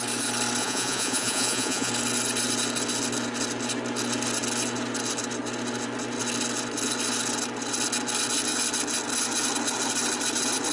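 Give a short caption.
Drill press running steadily while its Forstner bit bores a hole into an oak wheel disc, with light crackling of the cut.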